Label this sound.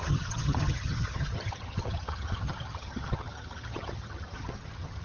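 wind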